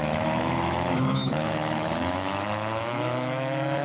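Small demolition derby car engines revving hard; about one and a half seconds in, one engine's pitch drops and then climbs steadily as it is held on the throttle.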